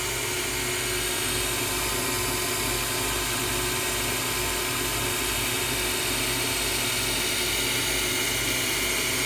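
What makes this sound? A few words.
mill spindle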